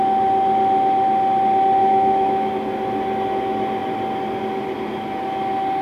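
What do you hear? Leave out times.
Steady machine whine with a hum beneath from a powered-up Hwacheon Hi-Tech 200A CNC turning center.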